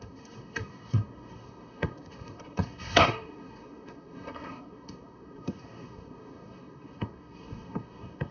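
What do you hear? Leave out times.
Kitchen knife chopping a peeled yam into chunks on a wooden cutting board.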